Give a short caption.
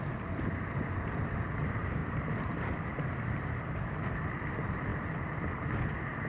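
Steady running noise of a car being driven, heard from inside, with wind rumbling on the phone's microphone.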